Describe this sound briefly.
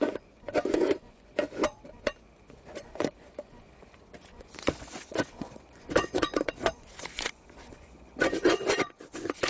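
Metal case of an antique pigeon-racing timing clock being handled and turned by hand: irregular metallic clinks and knocks, some in quick clusters.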